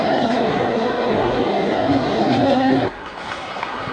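Ice rink ambience: a steady hum and hiss with a couple of faint knocks. About three seconds in it drops abruptly to a quieter room tone.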